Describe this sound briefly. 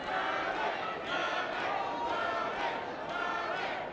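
Crowd of spectators at a boxing bout shouting and chattering, many voices overlapping steadily, with a few low thuds.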